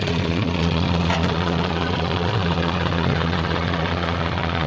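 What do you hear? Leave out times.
Diesel engines idling steadily: a John Deere tractor close by, with a JCB 3DX backhoe loader running behind it.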